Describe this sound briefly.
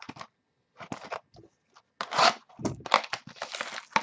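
Plastic wrap being torn off a sealed box of 2013 Sterling football cards and the box opened by hand: crinkling and tearing in irregular bursts, with short pauses between them.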